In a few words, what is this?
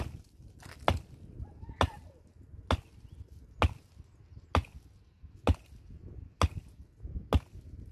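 wood chopping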